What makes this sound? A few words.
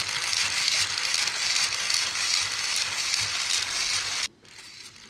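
rushing noise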